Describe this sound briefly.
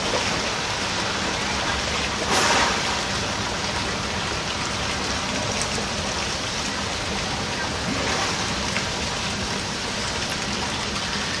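Water splashing and sloshing as Asian elephants bathe and roll in a pool.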